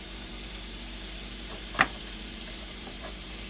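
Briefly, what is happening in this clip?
Shrimp and artichokes sizzling steadily in two frying pans over gas burners.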